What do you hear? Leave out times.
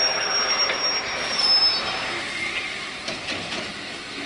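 Wheels of the steam train hauled by 7029 'Clun Castle' squealing in one steady high tone over the rumble of the train rolling slowly.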